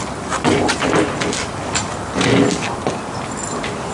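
Scattered sharp knocks and clicks, about half a dozen, with a brief low sound about two and a half seconds in.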